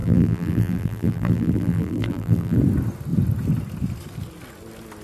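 Wind buffeting the microphone on a moving bicycle, a low rumble that rises and falls in gusts, over the faint sound of the bike riding along a concrete road.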